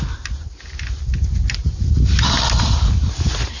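Low, uneven rumbling and rustling on a handheld camera microphone as it is moved about, with a few sharp clicks and a brief hiss a little after two seconds.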